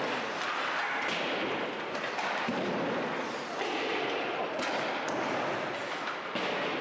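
Ice hockey practice: a steady, loud wash of rink noise from skating players, broken by sharp knocks of pucks and sticks against the boards and glass, a few of them in the second half.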